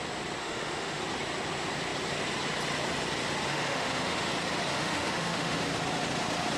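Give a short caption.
Road traffic passing.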